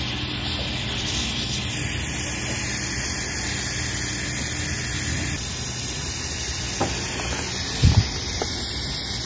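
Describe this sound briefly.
Small soldering torch's flame hissing steadily while it heats a copper pipe joint for tin soldering.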